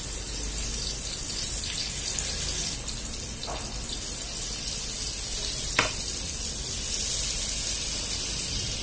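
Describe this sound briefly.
Spice-coated murrel fish pieces shallow-frying in hot oil in a nonstick pan: a steady sizzle, with a few light clicks of a slotted spatula against the pan.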